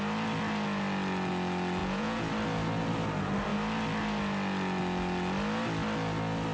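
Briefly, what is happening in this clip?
Car doing a burnout: the engine is held at high revs while the rear tire spins on the pavement with a steady hiss.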